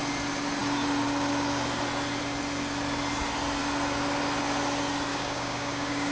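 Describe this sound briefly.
Vacuum cleaner motor running continuously.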